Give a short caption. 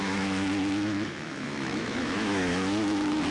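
Motocross bike engines revving hard, their pitch climbing and dropping over and over as the riders accelerate, shift and back off; at times two bikes are heard together.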